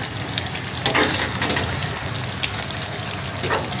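A spatula stirring thick chicken gravy in a kadai, with scraping strokes against the pan over a steady sizzle.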